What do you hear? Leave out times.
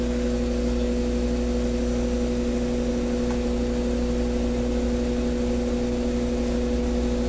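Steady electrical hum, like mains hum, with a few faint ticks.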